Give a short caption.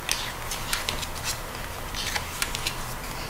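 Paper pages of a photobook being turned and handled by hand: faint rustles and soft page-flips at irregular moments, over a low steady hum.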